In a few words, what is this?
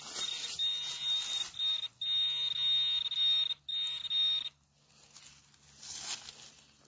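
metal detector pinpointer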